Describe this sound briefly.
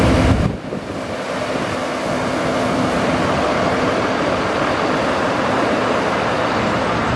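John Deere 310J backhoe's 4045DT four-cylinder turbo-diesel running as the machine drives, a steady engine drone.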